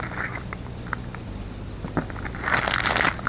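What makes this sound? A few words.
plastic bag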